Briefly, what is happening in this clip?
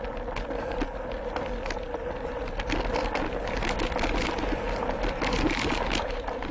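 Mountain bike rolling over a dirt trail, heard from the handlebars: steady tyre noise with a steady hum underneath, and frequent clicks, knocks and rattles as the bike jolts over roots and bumps.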